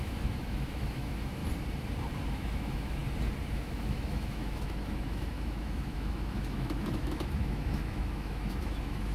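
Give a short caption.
Songthaew pickup truck driving along a road, heard from on board: a steady low rumble of engine and tyres, with short rattles now and then.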